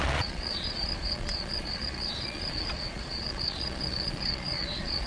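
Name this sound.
cricket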